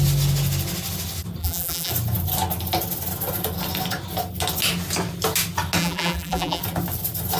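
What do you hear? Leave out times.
Toothbrush and gloved fingers scrubbing a chrome shower valve trim plate: a faint scrubbing hiss broken by scattered clicks and taps on the metal.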